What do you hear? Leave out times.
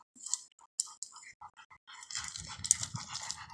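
Mastiffs chewing and tearing at grass: irregular crisp crunching and crackling.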